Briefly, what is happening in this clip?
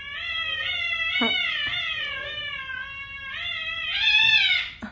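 A cat yowling at another cat in a standoff.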